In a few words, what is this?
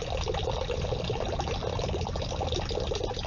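running water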